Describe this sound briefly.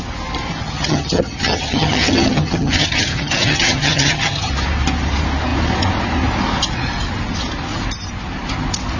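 Metal clinks and knocks as a rusty old shock absorber and a new one are handled and set down on a concrete floor, over a low steady hum.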